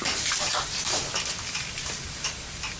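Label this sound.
book page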